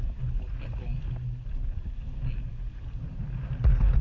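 Small boat under way in rough sea: a steady, wavering low engine drone with wind on the microphone, and a heavy thump near the end as the hull slams into a wave.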